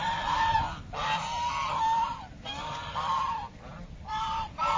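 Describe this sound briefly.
A flock of white domestic geese honking.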